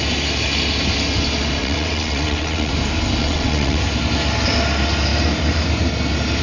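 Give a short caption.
A self-propelled pea viner and a tractor with a trailer running steadily as they work the field, heard as a continuous deep machine sound.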